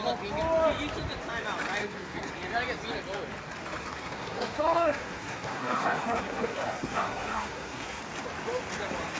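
Indistinct shouted calls from players and spectators, louder about half a second in and again about four and a half seconds in, over the splashing of water polo players swimming in the pool.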